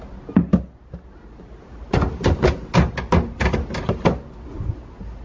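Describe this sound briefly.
Plastic food-storage container being handled.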